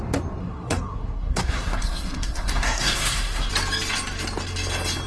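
A steel pipe gate being handled and chained shut: three sharp metal knocks about half a second apart, then a dense run of metallic rattling and clinking.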